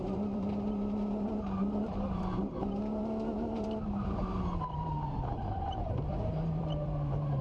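BMW M3 engine in a TMC off-road racer running hard, heard from inside the cabin. The revs hold steady, fall away about five seconds in, then pick up and settle at a lower pitch.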